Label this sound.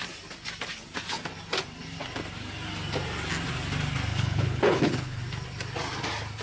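motor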